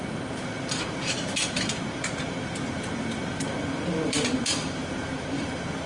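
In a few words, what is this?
room hum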